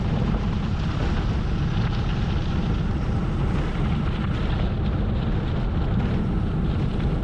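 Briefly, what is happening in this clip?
Steady wind rush on the microphone of a camera riding along on a moving gravel bike, a deep, even rumble without a break.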